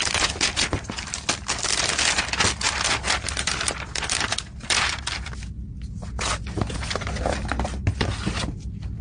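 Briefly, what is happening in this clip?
Plastic sleeve and cardboard packaging crinkling and rustling as a new tablet and its accessories are unpacked by hand.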